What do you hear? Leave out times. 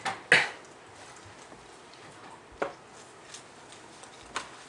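Scattered clicks and knocks of things being handled.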